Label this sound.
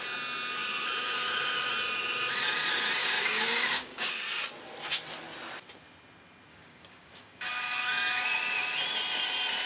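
cordless drill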